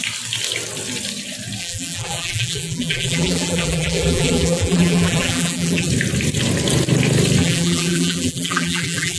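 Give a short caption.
Chicken pieces deep-frying in hot oil in a wok: a steady sizzle with frequent small crackles and pops.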